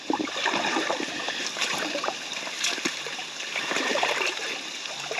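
Flowing creek water with irregular splashes and sloshes as a person in waders steps into the creek.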